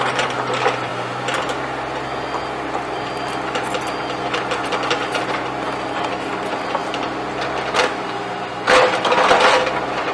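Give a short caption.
A Bobcat E35 mini excavator's diesel engine runs steadily while its bucket prises up paving bricks.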